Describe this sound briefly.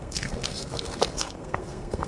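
Close-miked eating sounds: wet, sticky chewing clicks and smacks from a mouthful of glutinous-rice zongzi, with crackly bursts as the sticky rice is pulled apart by plastic-gloved hands.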